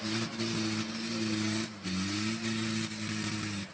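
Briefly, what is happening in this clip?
Off-road 4x4 engine revving up and down repeatedly under load as it climbs a muddy, rutted slope.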